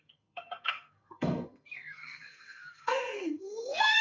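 A single loud thump about one and a half seconds in, followed by a breathy exhale and then a woman's high-pitched squeal of joy that dips and climbs in pitch.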